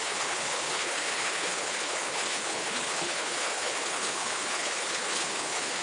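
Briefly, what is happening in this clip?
Steady, even rush of water falling over a low waterfall tier into a pool.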